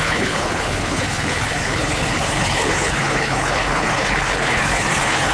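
Road noise from a moving car: a steady low engine hum under a rush of tyre and wind noise. The rush swells around five seconds in, then thins out shortly before the end.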